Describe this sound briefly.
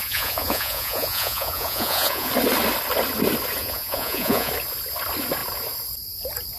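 Water splashing and trickling in short, irregular bursts as something is handled in water by hand, with a few sharper knocks.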